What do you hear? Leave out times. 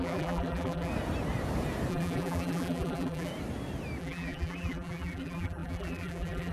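Sea waves washing in continuously.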